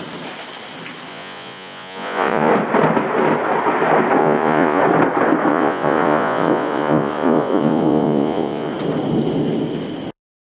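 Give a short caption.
Supercell thunderstorm with heavy rain.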